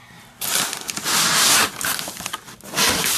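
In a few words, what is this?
plastic wrapping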